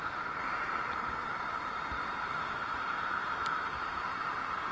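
Steady hiss of expressway traffic and wind on the microphone, heard from a bicycle riding alongside the road, with one faint click about three and a half seconds in.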